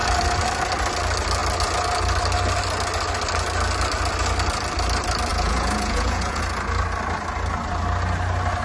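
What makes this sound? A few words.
tractor engine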